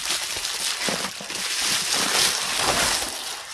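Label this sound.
bubble wrap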